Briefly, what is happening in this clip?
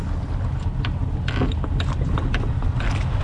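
Small fishing boat at sea: a steady low rumble with wind buffeting the microphone, and frequent short, sharp clicks and knocks.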